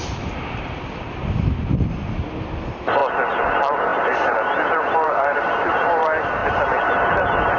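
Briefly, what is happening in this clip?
Jet airliner engine noise at an airport, with low gusts of wind buffeting the microphone.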